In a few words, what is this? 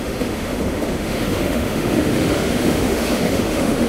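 waves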